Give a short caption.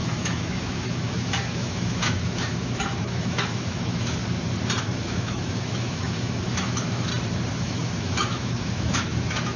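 Beef, vegetables and egg sizzling on a flat-top steel griddle while two metal spatulas chop, scrape and clack against the hot surface in short irregular strikes, over a steady low hum.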